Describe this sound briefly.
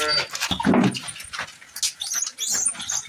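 Short harsh animal calls.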